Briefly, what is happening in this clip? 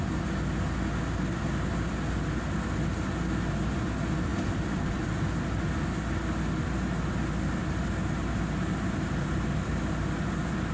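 Steady low hum and rumble inside a carriage of an EMU3000 electric multiple unit.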